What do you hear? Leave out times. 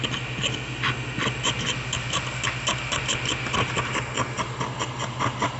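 X-Acto craft knife picking and scraping at a crumbly casting in a wooden box.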